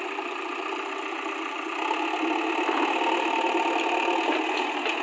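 JCB backhoe loader's diesel engine running steadily while the backhoe digs, getting a little louder from about one and a half seconds in.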